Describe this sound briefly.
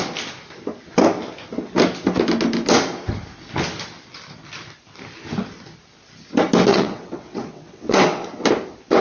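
Irregular plastic knocks and clicks from an LED TV's casing being handled and pressed along the edge of its bezel, fitting the frame back in place.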